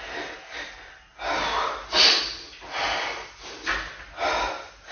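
A man breathing hard during a knee-to-chest abdominal crunch exercise: a series of about six short, forceful breaths, one with each rep, starting about one and a half seconds in.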